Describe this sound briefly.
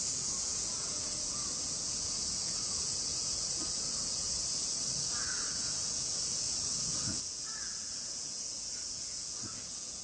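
Steady, high-pitched drone of a summer insect chorus.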